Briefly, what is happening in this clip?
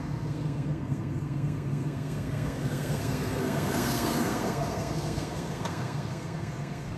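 Road noise heard from inside a moving car: a steady engine hum and tyre noise.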